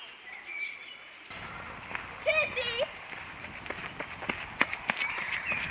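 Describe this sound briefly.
Park ambience picked up by a 1974 AKG D99c binaural dummy-head microphone.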